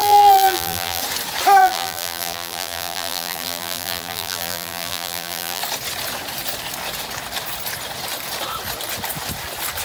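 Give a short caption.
Cavalry horses walking on a gravel parade ground, their hooves giving soft scattered thuds over a low crowd murmur.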